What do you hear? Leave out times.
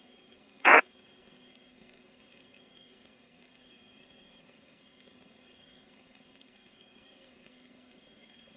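A quiet aircraft radio channel between transmissions, with only a faint steady hum.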